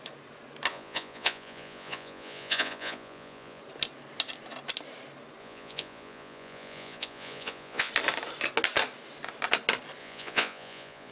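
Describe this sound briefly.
Small metal bolts, nuts and a hand tool clicking and tapping against a metal bracket as the hardware is fitted and tightened by hand.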